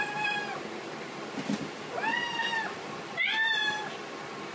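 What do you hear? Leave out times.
A young domestic cat meowing over and over.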